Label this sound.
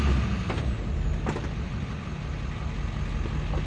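diesel engine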